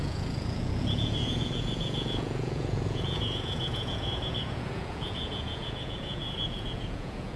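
A traffic policeman's pea whistle blown in four trilling blasts about two seconds apart, each a little over a second long, the first about half a second in, over the steady rumble of passing cars and motorbikes on a wet road.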